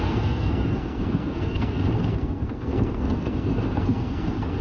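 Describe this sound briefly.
Polycraft 300 Tuffy solid plastic boat hull being dragged over shingle on a rope: a loud, continuous scraping and rattling of pebbles under the hull, heard close to the hull.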